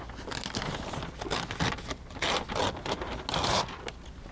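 A sheet of thermal paper being handled, rustling and scraping in a series of irregular short bursts, the longest near the end.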